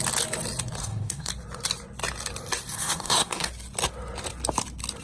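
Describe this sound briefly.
Thin plastic deli cup being handled and its snap-on lid worked open: a run of sharp plastic clicks and crinkles.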